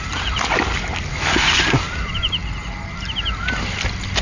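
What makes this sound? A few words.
frog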